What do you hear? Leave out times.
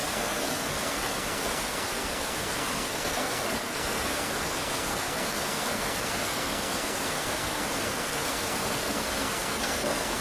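Steady rain, an even hiss with the occasional slightly louder drop.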